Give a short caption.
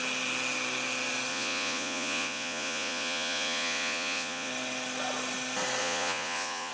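Electric power tool running steadily as it works wood, its motor giving a constant hum under the rough noise of the cut.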